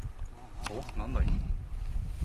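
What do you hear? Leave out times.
Driver striking a teed golf ball.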